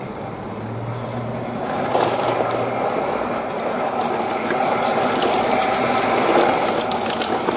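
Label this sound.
kitten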